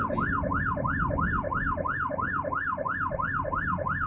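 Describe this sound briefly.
Ambulance siren in a rapid yelp.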